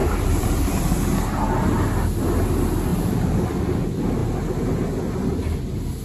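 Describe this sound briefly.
High-pressure water spray from a touchless automatic car wash hitting the car's windows and body, heard from inside the cabin.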